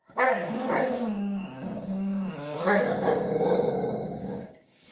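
A dog growling in one long grumble that rises and falls in pitch for about four and a half seconds.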